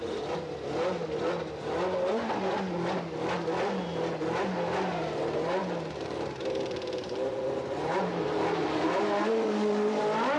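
Formula One racing car engine running and being revved, its pitch rising and falling repeatedly, then climbing steadily near the end.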